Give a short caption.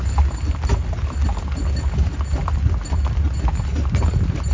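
Horse's hooves clip-clopping at a steady walk on a paved road while it pulls a carriage, over a steady low rumble.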